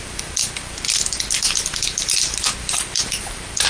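A run of light, irregular clicks and taps, a dozen or so spread through the few seconds.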